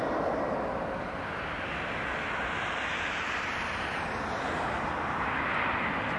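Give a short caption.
Jet airliner engines at high power on takeoff roll and approach: a loud, continuous rushing noise that eases and swells a few times as the aircraft pass.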